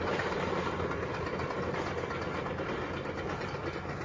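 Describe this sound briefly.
Shantui SD22F crawler bulldozer's diesel engine running under load, its steel tracks clattering as it pushes snow and debris.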